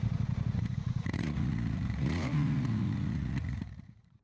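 Motorcycle engine running with an even, rapid pulse, then revved: a short rise about one and a half seconds in, and a rev that climbs and sinks back after two seconds. The sound fades out near the end.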